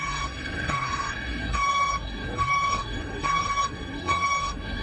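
Truck reversing alarm beeping at about one beep a second, each beep a short tone with overtones, over the low rumble of diesel truck engines.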